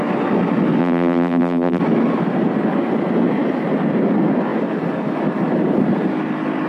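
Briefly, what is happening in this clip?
Vitacci XMT 250 motorcycle engine running at highway speed under wind and road noise.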